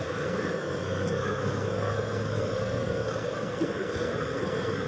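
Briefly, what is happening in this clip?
Steady street noise of motor traffic, with engines running.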